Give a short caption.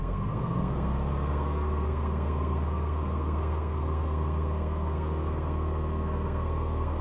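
Single-engine propeller airplane's piston engine heard from inside the cabin, going to full power for the takeoff roll.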